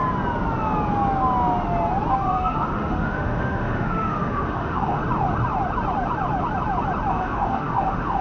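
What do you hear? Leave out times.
Emergency vehicle siren in use on a call. It wails in slow rising-and-falling sweeps.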